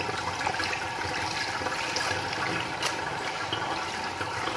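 Water running steadily from a garden hose into a plastic basket, splashing over pieces of raw patin catfish as hands rub and rinse them clean.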